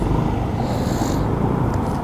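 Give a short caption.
Motor scooter's engine running at low road speed, a steady low throb, with a few faint clicks over it.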